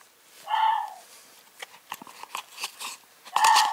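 An animal calling twice, about three seconds apart, each call short (about half a second), with faint clicks in between.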